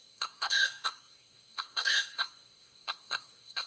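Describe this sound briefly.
Hen cackling.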